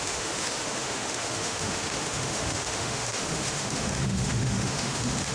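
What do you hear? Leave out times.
Heavy rain falling steadily on open water and a dock, a dense hiss.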